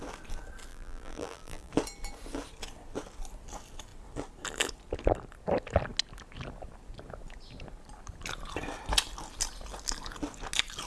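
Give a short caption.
Close-miked crunching bites and chewing of large hard, dotted bear-shaped biscuits: a steady run of short crunches throughout.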